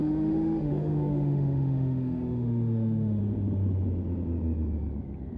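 Triumph Tiger 800 XRt's three-cylinder engine on the move, its pitch rising briefly under throttle and then falling steadily for several seconds as the bike slows.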